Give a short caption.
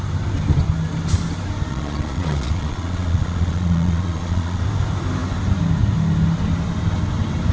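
International DT466E diesel engine of an IC CE300 school bus heard from the driver's seat while the bus pulls away and drives on, its pitch rising and falling in steps several times.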